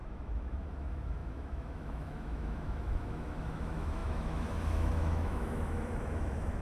Fiorello la Guardia, Rijeka, traffic lights
Traffic sounds..and traffic light with acoustic signal.